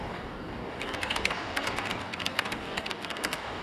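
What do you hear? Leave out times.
Sea waves and surf with wind, a steady rushing wash.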